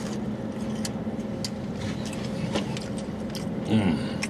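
Steady hum of an idling car heard from inside the cabin, with small clicks of chewing and handling food, and a brief low voiced sound about four seconds in.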